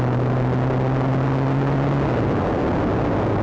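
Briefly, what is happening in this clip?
Suzuki GSX-R1100 inline-four engine running steadily at road speed under heavy wind noise on the rider's microphone. The engine note steps up and down in pitch a few times as the throttle and gears change.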